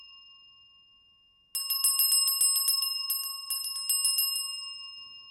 Sound effects > Other
handbell sounded in front of microphone
bell, chime, ring, tingle